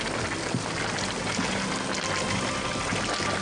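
Hot brine in a Dalol hot-spring pool bubbling and fizzing: many small pops and crackles over a steady watery hiss.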